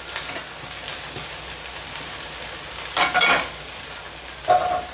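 Rice and fried fish pieces sizzling quietly in a stainless steel pan, with a loud clatter a little past three seconds in and a shorter one near the end.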